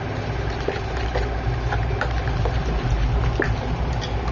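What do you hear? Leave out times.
A spoon stirring thin pancake batter in a bowl, making light, irregular taps and clicks against the bowl.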